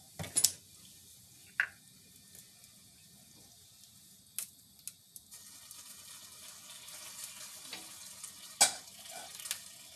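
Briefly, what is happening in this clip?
Kitchen clatter while cooking: pots, pans and utensils knock and clink at scattered moments.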